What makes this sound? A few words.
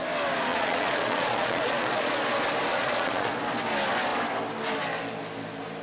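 race truck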